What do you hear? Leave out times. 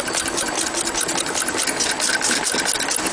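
Antique Willcox & Gibbs chain-stitch sewing machine turned by hand at its handwheel.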